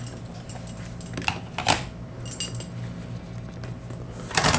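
A few faint, sharp clicks and taps of hard toy parts being handled on a tabletop, over a low steady hum.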